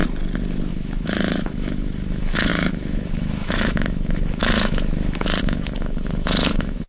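Handheld electric massager buzzing steadily as it is pressed against a pug, with short hissing bursts about once a second. The sound cuts off suddenly near the end.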